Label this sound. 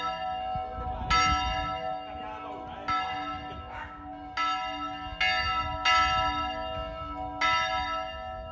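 church bell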